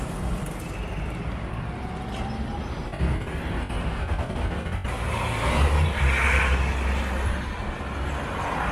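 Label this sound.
tractor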